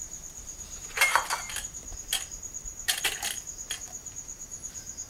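Metal cooking-pot lid clinking several times as a hand takes hold of its knob, over a steady high-pitched trill.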